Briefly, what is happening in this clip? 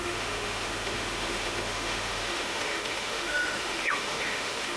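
Nature soundscape of running, trickling water under a faint steady hum.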